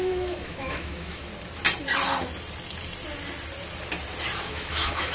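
A spatula stirring fried black pomfret pieces through thick masala in a kadhai, over a light sizzle. The scraping comes in bursts, and one sharp knock of the spatula on the pan sounds about one and a half seconds in.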